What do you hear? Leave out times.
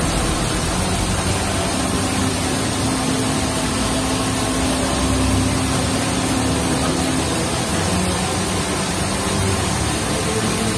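Steady rushing of fire-hose water spray falling between stacked steel shipping containers, over a low machinery hum.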